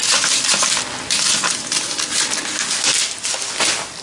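Paper banknotes rustling and crinkling as cash is counted out by hand, with a sharp click about three seconds in.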